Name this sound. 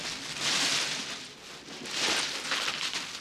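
bag rustling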